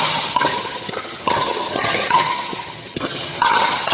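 Pickleball rally: a hollow plastic ball struck back and forth with paddles and bouncing on the court, a sharp pock every half second to a second, echoing in a large indoor hall.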